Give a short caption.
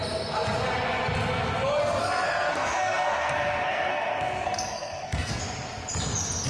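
Basketball being dribbled on a hardwood court, its bounces echoing in a large sports hall, mixed with players' shouts and calls during live play.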